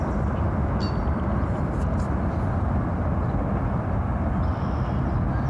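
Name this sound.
outdoor ambience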